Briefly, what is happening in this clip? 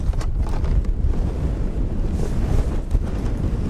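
Wind buffeting the microphone, with scattered clicks and knocks of plastic rain-gutter pipe and a downpipe elbow being handled on top of a plastic IBC water tank.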